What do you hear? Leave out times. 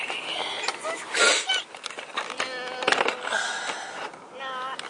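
Young children's voices in short, high bursts that slide up and down in pitch, with rubbing and handling noise on the camera's microphone as the lens is wiped.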